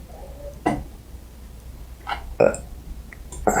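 Mostly near silence in a small room, broken by a single faint click about a second in and a brief hesitant 'uh' near the end.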